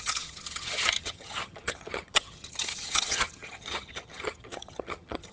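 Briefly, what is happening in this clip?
Close-miked crunching and chewing of crispy breaded spicy chicken McNuggets dipped in sauce, a dense run of crackling crunches with wet mouth sounds.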